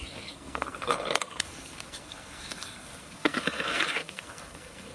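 A large metal spatula turning rice in a big aluminium pot, clinking and scraping against the pot's side. A few clinks come about a second in, and a longer spell of scraping comes a little past halfway.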